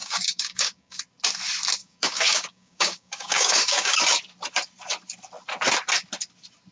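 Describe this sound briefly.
Handling and opening trading-card boxes and their silver foil-wrapped packs.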